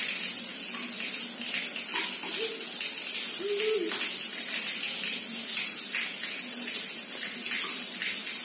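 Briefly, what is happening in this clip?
Water from a wall tap running in a thin stream and splashing steadily onto a tiled floor in a small bathroom, a constant hiss full of small splashes.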